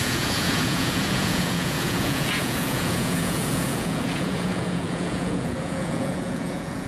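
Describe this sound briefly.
PKP ET41 two-section electric locomotive moving past at low speed while shunting: a steady electric hum with wheel noise on the rails.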